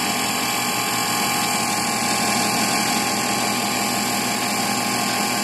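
Sun distributor tester's electric drive spinning a 1967 Oldsmobile 442 W30 distributor at a steady 2000 rpm for the centrifugal advance check: an even, unchanging mechanical whir.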